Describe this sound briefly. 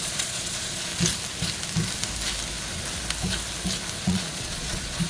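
Scrambled eggs sizzling in a cast iron skillet, a steady hiss, while a silicone spatula stirs and scrapes them with small ticks against the pan.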